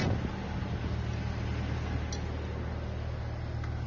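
A truck's diesel engine idling steadily with a low hum. A short knock or thump comes right at the start.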